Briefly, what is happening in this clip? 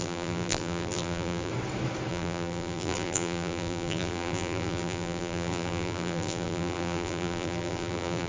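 Close-up eating sounds of a person eating rice, sponge gourd and misua noodles by hand: scattered short, sharp wet mouth clicks and chewing over a steady low hum.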